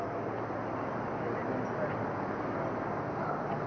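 Steady outdoor background noise from the course: an even rush at a constant level, with no distinct events.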